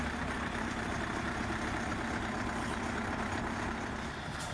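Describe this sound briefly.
Scania 143 M 500's 14-litre V8 diesel running as the tractor unit moves off at low speed, its note rising and falling with the throttle, with a few short hisses of compressed air from the air brakes.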